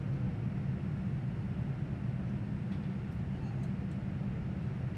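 Airliner cabin noise while taxiing: the turbofan jet engines running at taxi power give a steady low hum with a noise haze above it, heard from inside the cabin.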